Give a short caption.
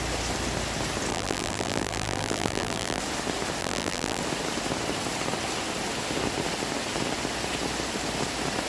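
Heavy rain falling steadily onto a flooded paved street and the tin awnings around it, splashing on the wet ground.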